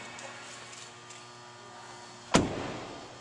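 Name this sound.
car door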